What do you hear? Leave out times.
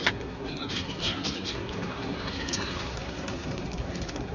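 Pet stroller's wheels rolling over paving slabs.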